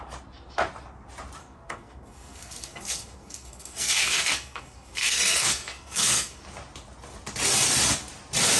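Rustling and swishing of a Fatboy bean bag's heavy fabric cover as it is tugged and pulled off the inner bag, in five bursts during the second half.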